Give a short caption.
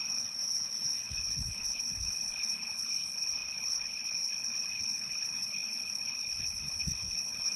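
Insects singing steadily at two unbroken high pitches.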